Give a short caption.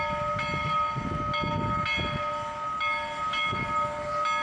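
Two-foot gauge steam locomotive No. 7, a Forney tank engine, working steadily as it approaches and passes with a short mixed freight train.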